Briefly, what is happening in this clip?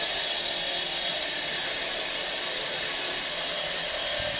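Wood gasifier and generator set running: a loud, steady, even hiss of blowing air and gas.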